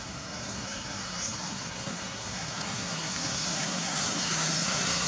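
A motor vehicle engine running with a steady low hum that grows louder toward the end. A few faint short high chirps come about half a second in.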